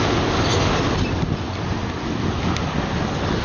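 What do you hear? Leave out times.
Street traffic: cars and trucks passing at a road junction, with engine hum coming and going several times over a steady rush of road noise.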